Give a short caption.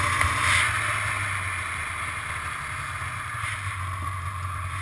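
Polaris Indy 500 snowmobile's two-stroke engine heard from on board, revving up and down repeatedly as the sled accelerates and slows.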